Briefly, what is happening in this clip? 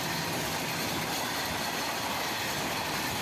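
GE ES57ACi (WDG-6G) diesel-electric locomotive with its 16-cylinder turbocharged four-stroke engine approaching while hauling a long freight train.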